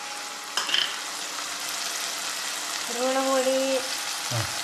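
Chopped onions and green chillies sizzling steadily as they fry in oil in a clay pot, with a single knock about a second in.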